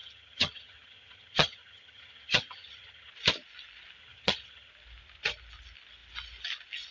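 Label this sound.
hoe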